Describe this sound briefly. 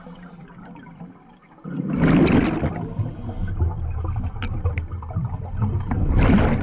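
Scuba regulator exhaust bubbles heard underwater.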